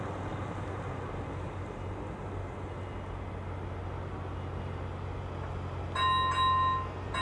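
Czech level-crossing warning bell, an AŽD ZV-01, starts ringing about two-thirds of the way in. It sounds in repeated ringing pulses about once a second over a low steady hum, because the crossing has just activated for an approaching train.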